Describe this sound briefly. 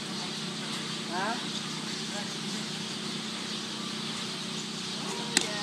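A steady low hum runs throughout.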